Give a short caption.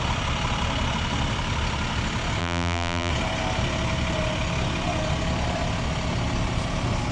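Fire engine's diesel engine running at low speed as the truck crawls past in a slow procession, a steady low engine sound.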